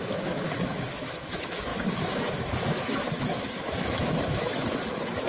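Shallow muddy river water sloshing and splashing as an elephant calf wallows and rolls in it and adult elephants wade around it, with small irregular splashes over the steady rush of the stream.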